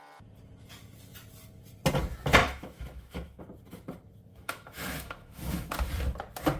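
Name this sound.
woodworking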